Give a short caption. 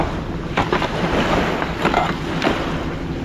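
A motor running steadily under wind and water noise, with a few sharp knocks.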